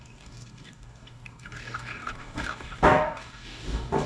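Ice water poured from a glass measuring cup into a glass bowl, trickling and dripping, with two louder knocks about three and four seconds in. The water is there to cool and set a freshly poured tallow candle.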